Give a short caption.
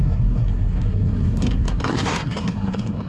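A car running with steady low engine and road rumble, overlaid with frequent clicks and rattles.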